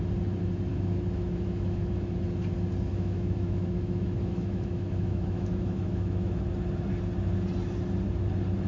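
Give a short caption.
Regional express train running at steady speed, heard from inside the carriage: a constant low rumble of wheels and running gear with a steady hum.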